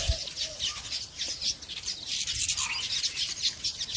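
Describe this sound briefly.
Many small birds chirping continuously in a dense chatter, with a few low bumps from the board and paper being handled.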